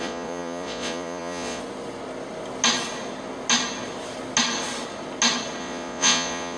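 Six evenly spaced metronome-style clicks, a little under one a second, starting about two and a half seconds in: a count-in just before a keyboard backing track starts. A faint held tone lingers underneath.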